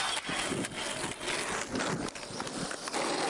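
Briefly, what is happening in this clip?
Skateboard rolling on concrete, a steady wheel rumble broken by repeated sharp clacks and knocks as the board pops and lands on tricks.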